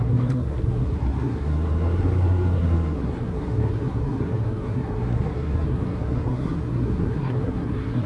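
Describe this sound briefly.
Car driving on the road.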